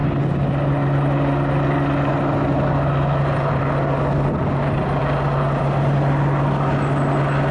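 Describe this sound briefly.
Police helicopter hovering and circling low overhead: a loud, steady drone of rotor and turbine engine with a constant low hum.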